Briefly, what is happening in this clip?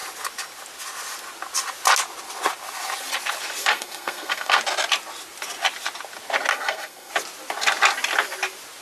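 Scattered light clicks, taps and rustles of hands and small hand tools working at a metal ceiling light fixture.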